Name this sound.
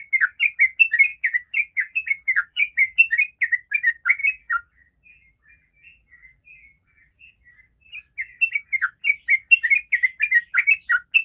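bulbul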